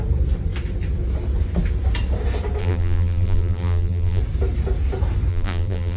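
Room tone of a ship's suite: a steady low hum with scattered light clicks and taps.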